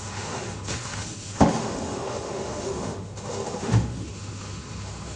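Water running from an outdoor tap while clothes are washed by hand under it, with a sharp knock about a second in and a duller thump a couple of seconds later.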